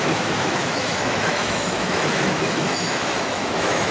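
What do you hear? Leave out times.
Norfolk Southern intermodal freight train rolling past at close range: a loud, steady rush of steel wheels on rail with clattering from the cars and occasional short, high-pitched wheel squeaks.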